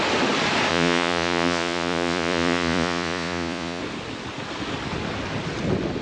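Sea water rushing along the hull of a sailing yacht under way at about five and a half knots, with wind on the microphone: a steady wash that swells a little about half a second in and eases somewhat midway.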